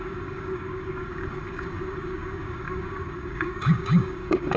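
A plastic ladle stirring a pot of vegetable soup, the broth sloshing over a steady low hiss. About three and a half seconds in, a few soft swishes are followed by several sharp knocks of the ladle against the pot.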